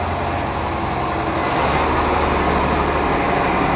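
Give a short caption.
Mercedes-Benz O302 coach's rear-mounted diesel engine idling steadily, with no revving; its mechanics are described as in perfect condition.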